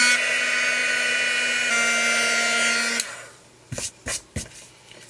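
Embossing heat gun running steadily for about three seconds, melting embossing powder on a paper tag, then switched off. A few light knocks follow.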